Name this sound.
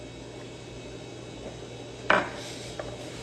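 mug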